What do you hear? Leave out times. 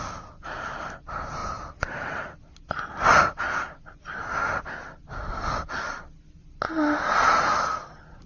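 A person breathing heavily.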